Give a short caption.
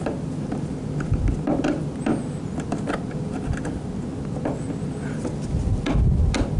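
A Phillips screwdriver turning a machine screw into a nut through a plastic kart fairing: faint scattered clicks and ticks of the hardware and plastic.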